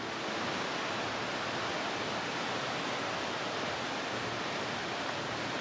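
Rushing water, a steady even rush that fades out near the end.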